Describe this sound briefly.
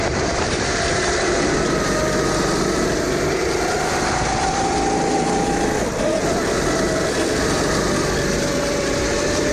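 Sodi kart's engine running hard, heard from the driver's seat.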